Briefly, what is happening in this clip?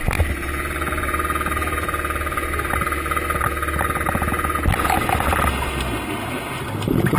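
Underwater sound picked up through a GoPro's waterproof housing.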